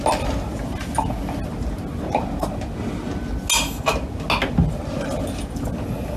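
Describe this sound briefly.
Small hard objects handled on a countertop: scattered light clicks and clinks.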